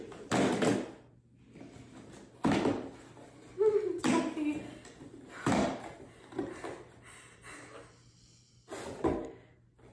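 Cardboard shipping box being torn open and handled: about five short, sharp rips and knocks of cardboard, spaced a second or two apart.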